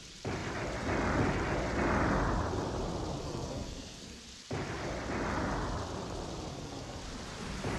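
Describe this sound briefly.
Thunderstorm.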